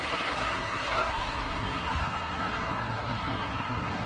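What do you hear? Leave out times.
Electric RC tunnel-hull boat's motor whining as the boat runs fast across the water.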